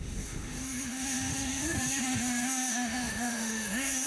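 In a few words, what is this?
RC car motor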